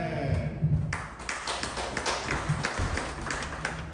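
Scattered hand clapping from a few people, irregular claps several a second, starting about a second in, after the tail of a spoken word.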